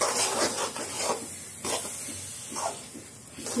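A spoon scraping and stirring a thick mixture of grated coconut and reduced milk in a metal pan, with a soft sizzle from the cooking mixture. The strokes are irregular and grow quieter near the end.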